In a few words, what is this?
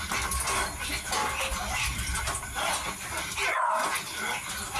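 puppy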